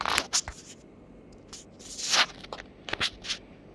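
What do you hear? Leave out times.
Handling noises from cardboard and plastic packaging and a die-cast model car: three short bursts of rustling and scraping with sharp clicks, the loudest just before the midpoint.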